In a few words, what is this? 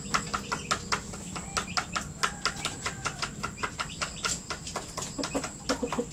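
rooster pecking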